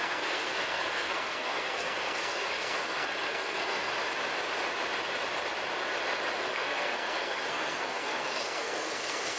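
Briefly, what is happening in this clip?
FEC freight train rolling past: steel wheels running on the rails, with a high-pitched wheel squeal and clacking over the rail joints.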